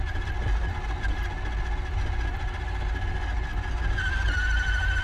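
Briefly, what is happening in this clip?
Redcat Everest 10 RC rock crawler's electric motor and gears whining steadily as it crawls, picked up by a camera mounted on the truck, over a heavy low rumble.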